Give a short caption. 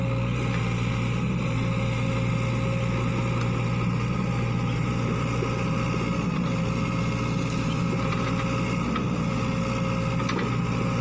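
Sany SY55C mini excavator's diesel engine running steadily under work.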